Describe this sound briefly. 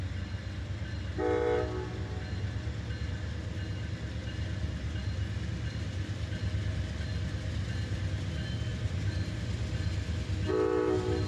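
Amtrak GE Genesis P42DC diesel locomotive creeping up to a grade crossing, its engine rumbling steadily and growing louder as it nears.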